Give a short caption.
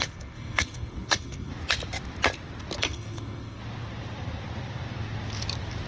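Hammering or chopping.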